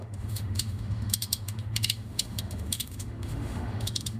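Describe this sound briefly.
Corrugated plastic wire loom being handled, cut and fitted over harness wires: scattered clicks, crackles and rattles.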